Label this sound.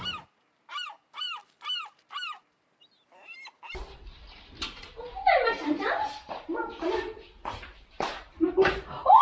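dog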